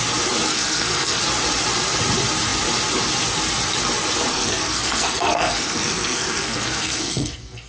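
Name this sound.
running water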